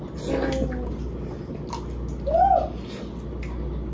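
Wet mouth sounds of eating seafood: slurping and sucking, with small clicks and a brief rising-then-falling tone about two and a half seconds in.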